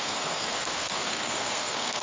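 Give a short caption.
Nodya log campfire, two long logs stacked lengthwise, burning with a steady soft hiss and scattered sharp crackles and pops.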